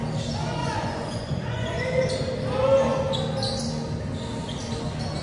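Live court sound of a professional basketball game in a near-empty arena: the ball bouncing on the hardwood floor, with scattered player shouts over a steady low hum of the hall.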